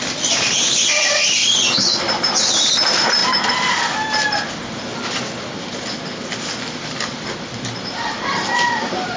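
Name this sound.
plastic packaging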